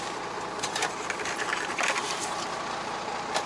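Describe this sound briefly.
Diesel engine of a Beaver motorhome idling steadily as it warms up after a cold start, with light clicks and clinks of battery-charger clamps and cables being handled.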